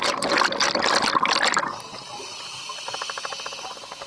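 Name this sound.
scuba bubbles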